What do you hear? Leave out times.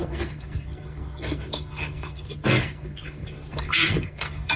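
Close-up chewing and biting of firm, crunchy handmade chicken meatballs, heard as many small wet clicks of the mouth.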